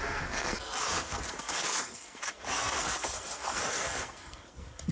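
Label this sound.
footsteps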